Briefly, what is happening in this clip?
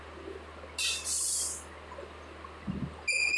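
Chalk writing on a blackboard: short irregular taps and knocks, with a few brief scratchy strokes.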